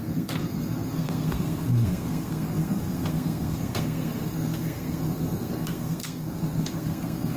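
Steady low hum, with a few light clicks and taps from the plastic parts of a notebook computer being handled while its battery is disconnected.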